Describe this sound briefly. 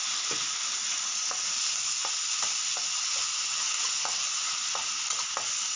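Food sizzling steadily in a hot metal wok while a metal spatula stirs it, with irregular short scrapes and clinks of the spatula against the pan.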